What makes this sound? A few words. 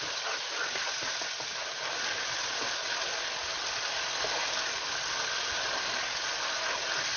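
frying food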